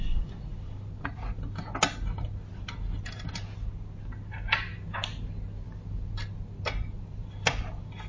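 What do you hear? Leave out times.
Light, irregular clicks and ticks of small metal parts being handled as an M3 screw is fitted and driven into the lever linkage of a model steam engine, over a low steady hum.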